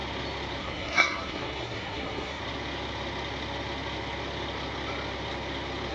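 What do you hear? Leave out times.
Heavy construction vehicle engine idling steadily.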